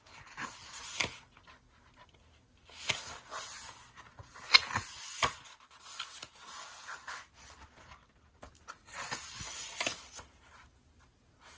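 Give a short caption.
Pages of a glossy photobook turned by hand one after another: about a dozen short paper rustles with soft taps and quiet gaps between them.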